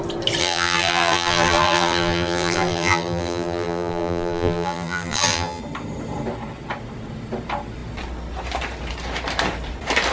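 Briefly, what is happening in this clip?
Water poured into a stainless steel saucepan.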